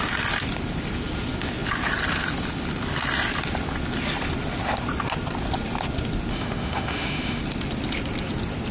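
Scattered light clicks and short rustles of toys being handled, with one sharper click about five seconds in.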